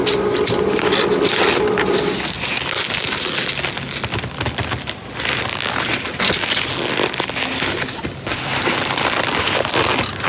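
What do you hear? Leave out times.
Cardboard of a cornstarch box and its tape being torn and crumpled off a block of oven-baked cornstarch: irregular crinkling and tearing with a few sharp snaps.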